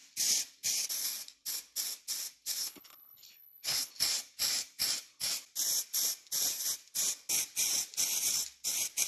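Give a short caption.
A small electric motor runs steadily with a low hum and a hiss.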